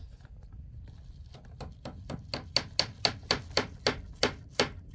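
A hammer striking nails to fasten a plastic tarp over a roof: a quick run of about fourteen blows, about four a second, each with a bright ringing click.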